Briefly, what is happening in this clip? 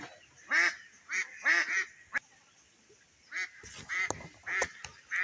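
Waterfowl calling over and over: about eleven short calls in two runs.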